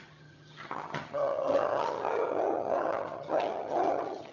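A dog vocalizing in a drawn-out run of pitched cries. It starts about a second in and fades near the end.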